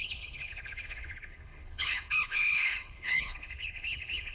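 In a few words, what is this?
rooster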